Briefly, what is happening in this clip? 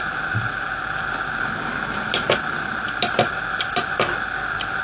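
Keys of an Elektronika MK-161 programmable calculator being pressed one at a time, entering a line of eForth code.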